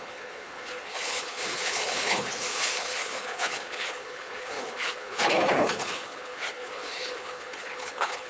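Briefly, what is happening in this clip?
Scraping, rubbing and knocking of hand work on a truck trailer's wheel as its nuts are tightened, over a faint steady hum.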